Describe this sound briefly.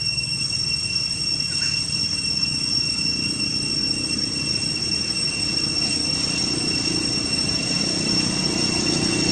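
Cicadas droning in a steady, high-pitched chorus that holds one pitch throughout, over a low background rumble.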